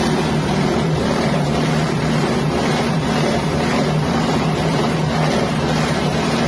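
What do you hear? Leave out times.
Engine-driven hammer-mill grinder for spice roots such as galangal, powered by a 6.5 hp engine, running steadily at speed.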